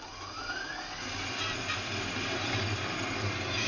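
Metal-cutting bandsaw starting up, its motor whine rising in pitch over the first second and a half, then running steadily as the blade cuts into a clamped stainless steel tube bend, the sound slowly building.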